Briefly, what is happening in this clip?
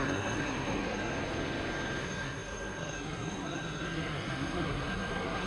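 AH-64 Apache attack helicopter flying past, its main rotor and twin turbine engines making a steady noise with a constant whine.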